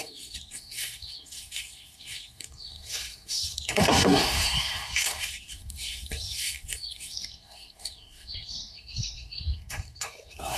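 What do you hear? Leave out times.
Birds chirping throughout, with a few clanks and rattles of hand tools and metal parts on a riding mower being worked on.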